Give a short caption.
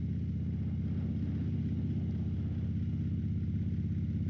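Harley-Davidson Fat Bob's V-twin through a KessTech ESM3 exhaust in its legal mode, heard from the rider's helmet.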